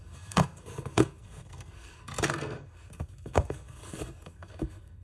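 Scissors cutting through packing tape and the cardboard seam of a shipping box: a few sharp snips with rustling and tearing of tape and cardboard between them.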